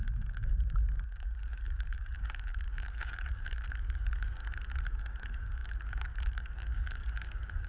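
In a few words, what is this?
wind noise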